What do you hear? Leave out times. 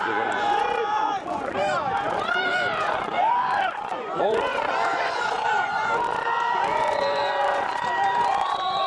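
Crowd of spectators shouting and cheering as a ball carrier breaks into the open.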